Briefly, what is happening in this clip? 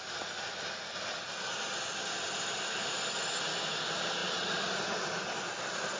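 MD 902 Explorer helicopter running on the ground with its rotor turning.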